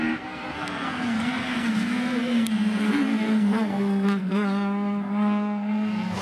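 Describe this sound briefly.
Rally cars driven flat out one after another on a tarmac stage, their engines revving high and dropping sharply through gear changes and lifts off the throttle.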